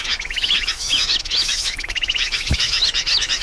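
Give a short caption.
Dense chorus of many songbirds of mixed species chirping, twittering and trilling all at once in a busy, overlapping din of high calls: a bird-lure (pikat) recording made to draw wild birds in.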